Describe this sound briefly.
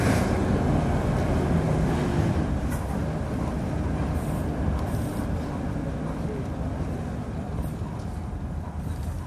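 2006 Hyundai Aero City 540 city bus diesel engine pulling under load.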